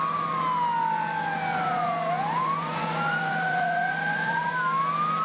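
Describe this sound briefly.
Emergency vehicle sirens wailing, at least two of them out of step, each slowly rising and falling in pitch, over a steady low hum.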